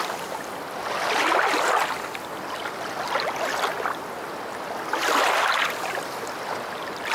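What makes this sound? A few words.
waves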